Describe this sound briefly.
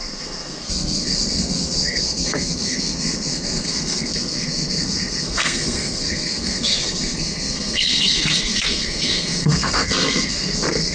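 A steady high chorus of insects such as crickets chirring, with a few scattered clicks and knocks.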